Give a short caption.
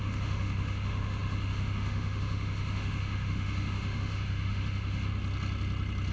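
Farm tractor's diesel engine running steadily close by at a constant speed, with a low hum that does not change.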